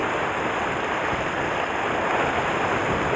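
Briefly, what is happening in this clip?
Sea waves washing against the shoreline rocks: a steady rushing wash.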